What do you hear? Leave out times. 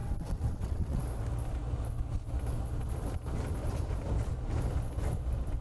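Open Maruti Gypsy safari jeep driving along a dirt forest track: loud, steady engine and road rumble, with short knocks and rattles from bumps in the track.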